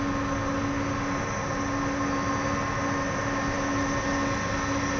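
Jet engines of a taxiing Airbus A300-600R, a steady whine of several held tones over a rumbling roar.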